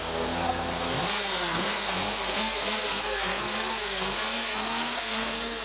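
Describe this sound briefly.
A chainsaw engine revved over and over, its pitch swooping up and down without a break.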